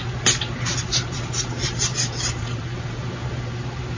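Two quick, faint sprays from a small perfume sample atomizer, about half a second apart, followed by a few soft, light scratchy handling sounds. Very quiet overall.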